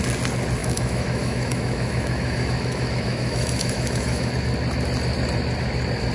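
Steady low drone of the metal-melting furnace's burner running, with a few faint ticks and one sharper tick near the end.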